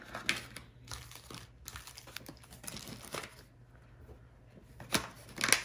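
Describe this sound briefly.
Plastic bag and packaging crinkling and rustling as small craft tools are gathered and dropped back into the toolkit bag.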